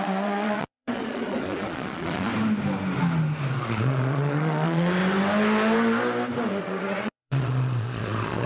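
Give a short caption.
Rally cars passing one after another in short cuts, each engine note climbing and dropping as the car brakes, turns and accelerates hard away through the gears.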